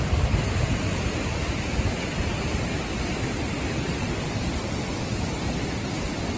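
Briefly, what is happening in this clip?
Steady rushing of a waterfall and the water tumbling through its rocky creek.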